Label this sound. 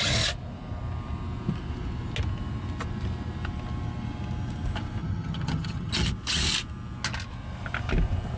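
HVAC unit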